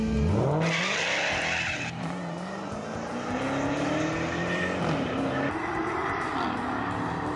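Drag-race launch of a Dodge Challenger Hellcat's supercharged V8 alongside a Nissan GT-R. About half a second in, the Hellcat's rear tire breaks loose and spins with a hiss-like squeal for about a second, losing traction. The engines then wind up through the gears as the cars pull away.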